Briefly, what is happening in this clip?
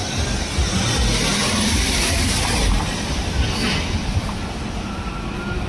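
Street traffic.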